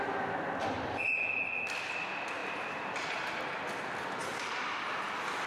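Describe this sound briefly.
Ice hockey rink ambience, a steady wash of skating and voices.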